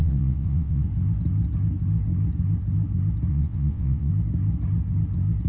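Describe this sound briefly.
Car engine idling with a loud, low, pulsing exhaust rumble.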